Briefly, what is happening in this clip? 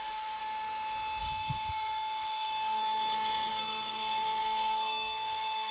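Kobalt brushless cordless die grinder: a few clicks and knocks as the battery is fitted.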